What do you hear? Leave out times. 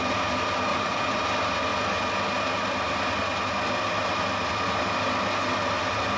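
Metal lathe running at a steady speed, its chuck spinning a turned workpiece, with a constant whine from the drive over the even machine noise.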